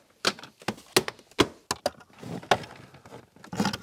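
Plastic footwell trim panel of a BMW G20 being pressed back into place: about a dozen sharp, irregular clicks and knocks as its clips snap in and the panel is pushed home.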